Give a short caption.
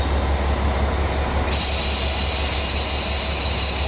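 KiHa 47 diesel railcar rumbling as it rolls slowly along the platform track.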